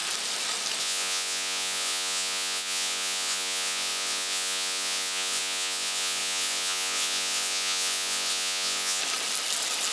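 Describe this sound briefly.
Chicken skewers and chicken skin sizzling on a small tabletop grill: a steady crackling hiss flecked with small ticks.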